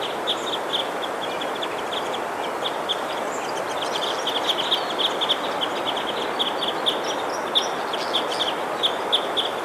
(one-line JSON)
{"title": "Gotska Sandön, Sweden - Warblers on Electricity Wires", "date": "2016-10-20 09:00:00", "description": "A set of recordings made in one autumn morning during a work stay in the northwest coast of the uninhabited island of Gotska Sandön, to the east of Gotland, Sweden. Recorded with a Sanken CSS-5, Sound devices 442 + Zoom H4n.\nMost of the tracks are raw with slight level and EQ corrective adjustments, while a few others have extra little processing.", "latitude": "58.39", "longitude": "19.19", "altitude": "17", "timezone": "Europe/Stockholm"}